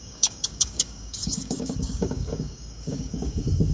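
Small sounds from kittens on a wooden ramp and at the food at its top: a few sharp clicks about half a second in, then a run of quick, soft taps from about one and a half seconds in.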